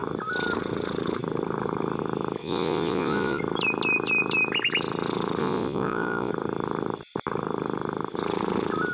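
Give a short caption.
A cat purring loudly and steadily.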